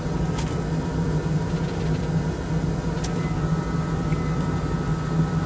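Steady low hum with an even hiss over it, broken only by a couple of faint ticks.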